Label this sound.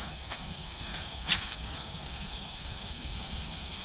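insects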